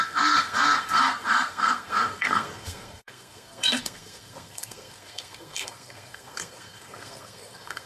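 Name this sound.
duck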